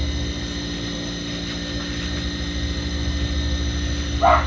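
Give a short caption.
Steady low hum with a low rumble that swells and fades, and a few faint clicks.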